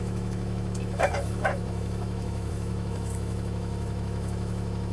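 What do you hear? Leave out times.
CAT 303C CR mini excavator's diesel engine running steadily as the arm and thumb work against a tree.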